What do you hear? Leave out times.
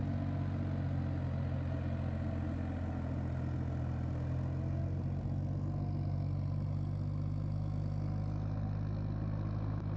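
Farm tractor's diesel engine running steadily at a constant speed as it plows through a flooded paddy field, a low, even drone.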